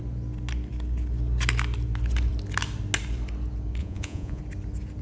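Hard plastic parts of a toy construction truck kit being handled and pressed together: scattered light clicks and clatters, the busiest about one and a half and two and a half seconds in.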